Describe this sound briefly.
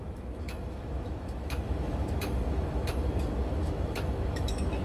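Steady low drone of running engine-room machinery.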